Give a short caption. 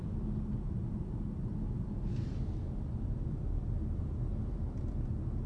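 Cabin sound of a BMW 750d xDrive, with its 3.0-litre quad-turbo straight-six diesel, cruising at steady motorway speed. A steady low rumble of tyre and road noise blends with the engine's drone, and a few faint whooshes come and go.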